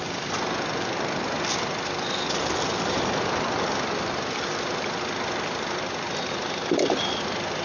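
Evinrude outboard motor running steadily at low trolling speed. A single sharp knock stands out about six and a half seconds in.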